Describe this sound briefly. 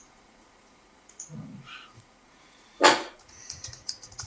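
Typing on a computer keyboard: scattered keystroke clicks in small runs.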